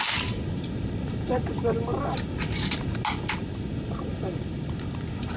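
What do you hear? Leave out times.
12-gauge shotgun shots on a clay trap range: sharp reports.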